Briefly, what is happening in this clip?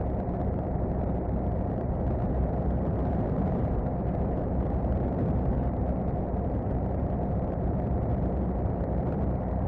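Parajet Zenith paramotor's two-stroke engine and propeller running steadily in flight, a loud, even drone at a constant pitch.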